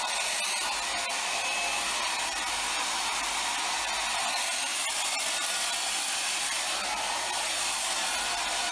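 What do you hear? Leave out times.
Small handheld hair dryer blowing steadily.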